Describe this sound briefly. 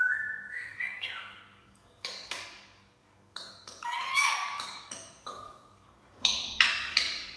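Pet parrots squawking and whistling.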